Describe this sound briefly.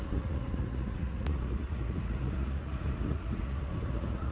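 A vehicle under way: a steady heavy low rumble of engine, road and wind noise, with a faint engine hum shifting slightly in pitch.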